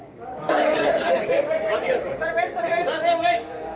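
People talking over one another, with a nearby voice talking loudly from under a second in until near the end.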